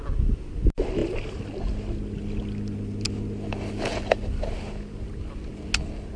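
A steady low motor hum that sets in about one and a half seconds in and fades near the end, with a few sharp clicks over it.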